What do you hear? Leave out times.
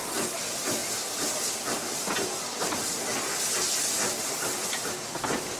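Narrow-gauge steam tank locomotive pulling away with its train: steam hissing steadily, with a run of short exhaust beats.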